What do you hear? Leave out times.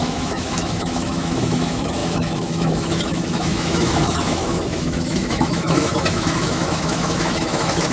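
Small portable gasoline engine running steadily at one speed.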